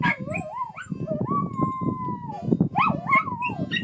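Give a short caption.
A small dog howling in a string of wavering notes that rise and fall in pitch.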